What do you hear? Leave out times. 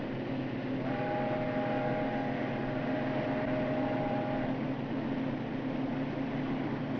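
Steam locomotive running at speed, its whistle sounding a series of long blasts, each a chord of several steady notes, over the rushing noise of the train.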